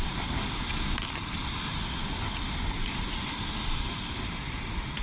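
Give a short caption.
Rushing mountain river water pouring over rock slabs and small cascades, with wind buffeting the microphone in an uneven low rumble.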